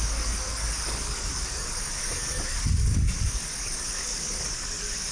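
A steady, high insect chorus outdoors in summer. A brief low rumble comes about two and a half seconds in.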